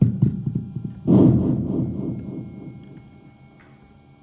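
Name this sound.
bluetooth speaker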